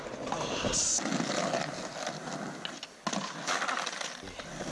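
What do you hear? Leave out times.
Skateboard wheels rolling over rough concrete, with a few sharp clacks of the board striking the ground.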